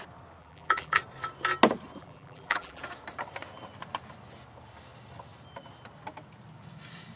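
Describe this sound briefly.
Scattered metallic clinks, knocks and clicks of hand tools and the oxygen sensor and its wiring being handled, a few of the louder clinks ringing briefly.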